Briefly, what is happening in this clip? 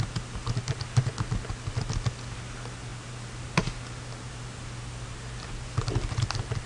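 Computer keyboard typing.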